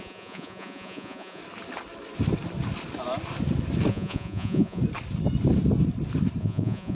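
Indistinct voices of a group of people talking as they walk outdoors, with wind on the microphone. The voices get louder about two seconds in.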